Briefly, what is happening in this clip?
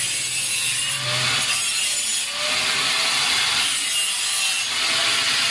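Wood being sawn in a long run of repeated strokes.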